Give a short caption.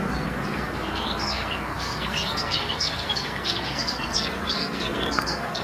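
Small songbirds chirping and twittering in repeated bursts over a steady rushing background noise.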